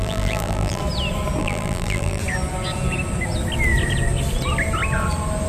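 Birds chirping with many short, quick rising and falling calls, over a low background rumble.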